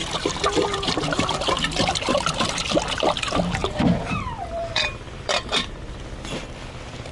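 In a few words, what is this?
pouring water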